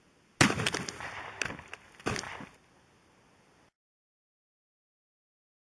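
A single rifle shot from a Savage Model 340 in .223 about half a second in, followed by water bottles bursting and splashing, with two more sharp knocks over the next two seconds. The sound then cuts out abruptly.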